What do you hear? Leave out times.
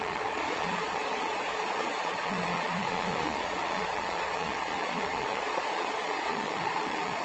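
Electric fan running with a steady hum.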